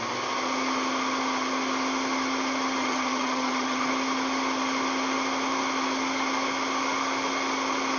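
Countertop jug blender switched on, its motor spinning up quickly and then running at a steady high speed with a constant hum, emulsifying the last of the oil into mayonnaise.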